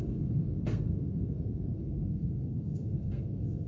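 Steady low rumble, with a faint click about a second in.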